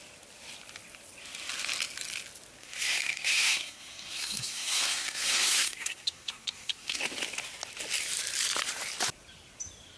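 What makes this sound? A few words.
pouring grain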